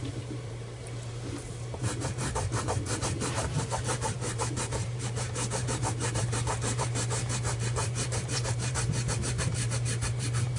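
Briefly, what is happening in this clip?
Pencil crayon shading on paper.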